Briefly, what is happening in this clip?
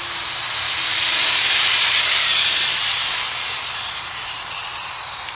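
Align T-Rex 500 electric model helicopter in autorotation, its main rotor blades swishing with the motor unpowered.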